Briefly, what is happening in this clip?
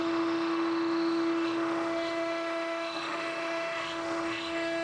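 CNC router spindle running with a steady high whine while its bit carves a wooden log turning on the rotary axis, with the rasp of the cutter in the wood.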